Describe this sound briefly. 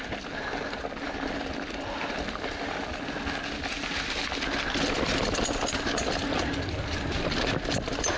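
Mountain bike riding over a dirt trail covered in dry leaves: tyres crunching through the leaves.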